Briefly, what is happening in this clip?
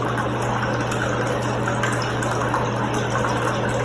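Tabletop rock-style waterfall fountain running: water trickling and splashing steadily down its tiers into the basin, over a steady low hum.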